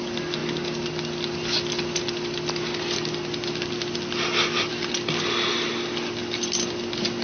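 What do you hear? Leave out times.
A small dog's collar tags jingling and claws clicking as it noses and paws about on a patio rug: scattered light clicks and jingles.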